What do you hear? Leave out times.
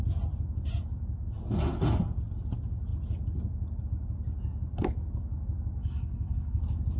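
Cut firewood rounds being shifted and tossed off a trailer.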